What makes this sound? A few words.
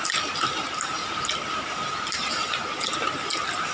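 chewing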